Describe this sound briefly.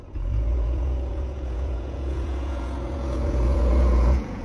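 Diesel engine of a JCB 3DX backhoe loader running under load as the machine drives and carries a bucket of earth, its low drone swelling and easing off several times as the throttle changes.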